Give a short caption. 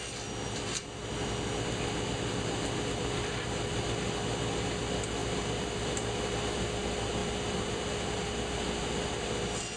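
Table saw running steadily while it cuts walnut boards.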